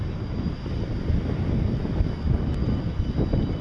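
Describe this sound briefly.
Wind buffeting the microphone: a low, gusting rumble with no clear engine rhythm.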